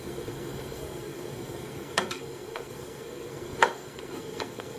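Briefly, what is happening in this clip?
Screwdriver backing out the small screws of a chrome fuel-filler trim ring.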